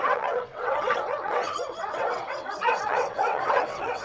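A chorus of barking: many short barks and yips overlapping one another without a break.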